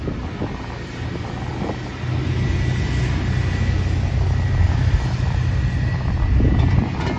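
Terminal tractor's engine running as it drives past, a steady low hum that swells from about two seconds in and stays loud, with a faint steady high whine.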